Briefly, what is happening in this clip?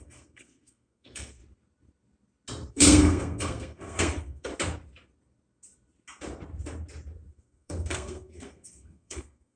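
Irregular knocks, clunks and rattles of a GE gas dryer's metal cabinet being handled.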